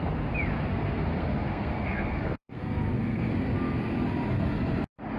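Road traffic on a city street: a steady rush of passing cars, with a short falling chirp heard twice in the first half. The sound drops out abruptly twice.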